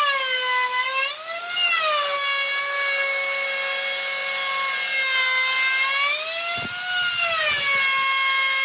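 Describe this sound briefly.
Handheld electric router cutting an edge profile into a hardwood tabletop: a steady high motor whine whose pitch dips and rises again and again as the bit takes and eases off the cut.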